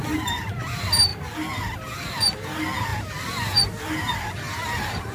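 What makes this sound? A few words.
pedal boat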